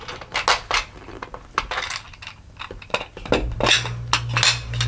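Irregular light clicks and clinks, a dozen or so, as small pieces of the Montessori racks-and-tubes division material are picked out of their tray and set down on the wooden board.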